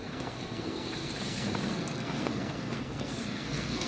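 Steady, indistinct room noise of a crowded function room: a low murmur of people and movement, with a faint steady high whine.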